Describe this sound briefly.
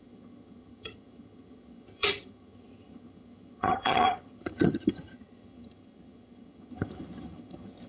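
Metal fork clinking and scraping against a glass jar and a ceramic plate as fried chili in oil is scooped out and served: scattered sharp clinks.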